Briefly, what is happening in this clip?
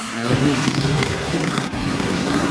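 Off-road motorcycle engines revving hard as dirt bikes accelerate past.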